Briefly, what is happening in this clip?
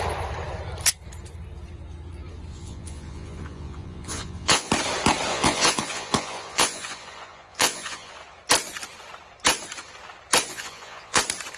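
About a dozen gunshots from a pistol in a Roni-style carbine conversion chassis. A quick string of five or six comes first.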